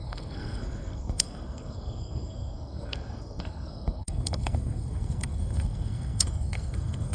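Woodland ambience with faint birdsong over a low steady rumble. About four seconds in it changes to close crinkling and sharp ticks as instant coffee granules are shaken from a paper sachet into a collapsible plastic cup, with one louder tick near the end.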